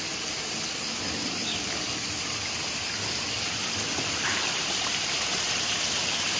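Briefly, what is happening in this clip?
Steady running water from rainwater draining off the rain-soaked landslide slope. A thin high hiss holds steady above it throughout.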